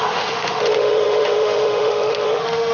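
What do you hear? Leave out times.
Toy RC dump truck's small electric drive motor and plastic gearbox whining as the truck manoeuvres on dirt, the whine pulsing.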